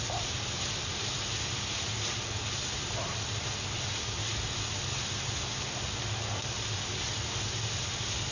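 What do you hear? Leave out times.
Bacon, onion and sliced green onion sizzling as they are stir-fried in a wok, with occasional scrapes of the spatula against the pan.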